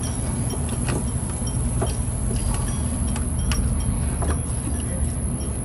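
Scattered light metallic clicks and taps, a few a second and unevenly spaced, as a mounting bolt is fitted to a power steering pump. A steady low hum runs underneath.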